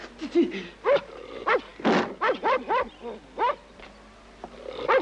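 A dog barking and yapping in a rapid run of short, sharp barks, several a second. The loudest, harshest bark comes about two seconds in.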